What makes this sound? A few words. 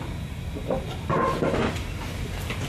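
spoon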